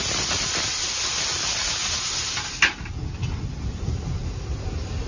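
Loud, steady hiss of the fire in the firebox of Nickel Plate Road 765, a 2-8-4 Berkshire steam locomotive, through its open fire door. About three seconds in, the fire door clanks shut and the sound drops to the lower rumble of the running locomotive.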